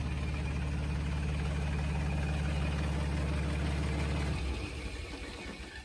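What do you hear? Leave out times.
Mahindra 265 DI tractor's three-cylinder diesel engine idling steadily.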